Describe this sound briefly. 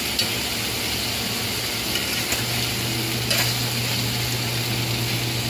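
Turkey burger sliders sizzling steadily on a stovetop grill pan as they are turned over, with a few sharp clicks of the utensil against the pan.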